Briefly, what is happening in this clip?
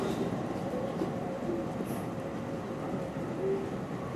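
Hanshin electric train running at speed, heard from just behind the driver's cab: a steady rumble of running noise with a faint steady tone and scattered clicks.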